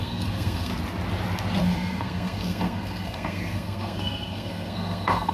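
Hands squishing and kneading a moist spice-and-coconut stuffing in a steel bowl, with small clicks and one sharp tap against the bowl about four and a half seconds in, over a steady low hum.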